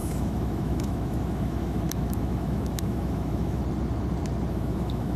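Steady low rumble of a parked truck's diesel engine idling, heard from inside the cab, with a few light clicks here and there.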